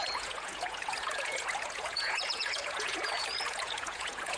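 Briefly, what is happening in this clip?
Small songbirds singing in varied phrases of chirps, fast stuttering trills and short whistles, one phrase after another, over a steady trickle of running water.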